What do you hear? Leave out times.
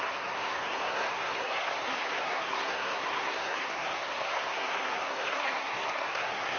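Shallow river current flowing, a steady, even rush of water.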